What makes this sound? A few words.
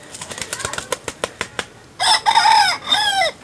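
rooster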